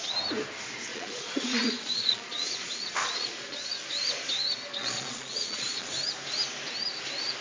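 Domestic pigeons cooing in a loft, over a steady run of short, high chirping calls repeating about three times a second.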